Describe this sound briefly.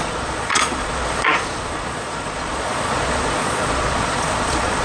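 Metal spoon clinking and scraping against a ceramic rice bowl as rice is stirred into water, each strike ringing briefly.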